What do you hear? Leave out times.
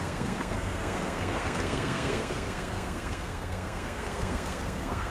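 Sea surf washing against a rocky shore, with wind on the microphone.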